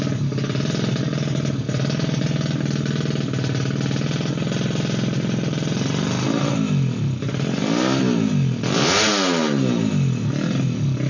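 Honda Supra X 100 single-cylinder four-stroke engine, bored up to 130cc, idling steadily, then revved in a few quick throttle blips past the middle of the clip, the highest and loudest about two-thirds through, before dropping back to idle.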